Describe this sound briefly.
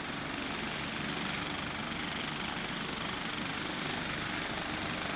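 Helicopter running on the ground with its main rotor turning, a steady high whine over the engine and rotor noise.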